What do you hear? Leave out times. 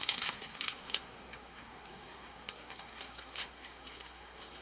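Biting into and chewing a crunchy toffee-topped caramel on shortbread.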